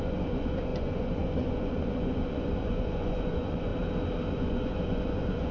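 Cabin sound of a Berlin S-Bahn class 481 electric train running at steady speed: a steady rumble of wheels and running gear with a constant hum held at one pitch.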